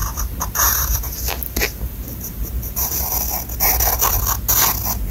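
Pencil writing and drawing lines on paper: faint, irregular scratching strokes.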